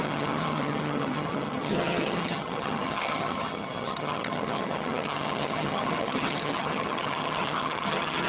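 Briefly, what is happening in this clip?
Interior of a city bus driving through traffic.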